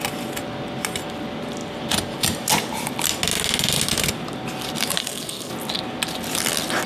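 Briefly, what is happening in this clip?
Knife filleting a whole olive flounder on a plastic cutting board: quiet slicing and scraping of the blade along the bones and fins, with occasional sharp taps of the knife on the board.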